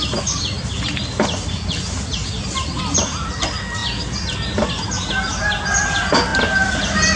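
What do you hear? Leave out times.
Outdoor ambience.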